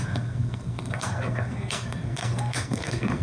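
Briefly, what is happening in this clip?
Plastic zip-top bags of wax melts crinkling and clicking as they are handled: a scatter of small ticks and rustles.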